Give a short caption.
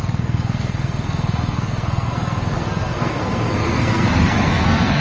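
Road traffic.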